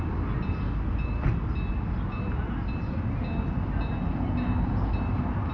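A narrow-gauge steam locomotive's warning bell ringing in a steady rhythm, about two strokes a second, over a low rumble, as the train comes through the town street.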